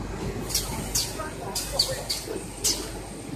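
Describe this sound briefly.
Semi-automatic pet underpad packaging machine running.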